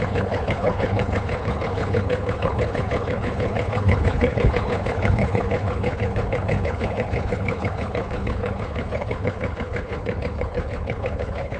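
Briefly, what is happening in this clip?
Cummins 400 inline-six diesel engine of a 1984 Freightliner semi idling steadily, heard close up in the open engine bay.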